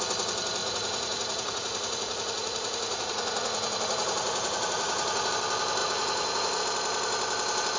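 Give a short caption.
Robert Sorby ProEdge belt linisher running.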